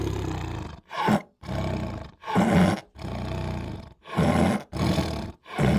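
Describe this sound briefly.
Big cats roaring and snarling in a chopped run of short bursts, each cut off abruptly.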